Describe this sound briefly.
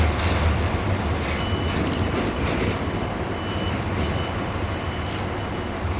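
Freight train of open wagons rolling away over rail joints.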